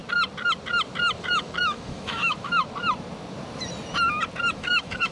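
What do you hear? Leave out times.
Large gull giving its long call.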